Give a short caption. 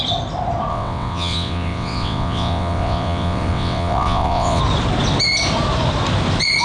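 Birds chirping.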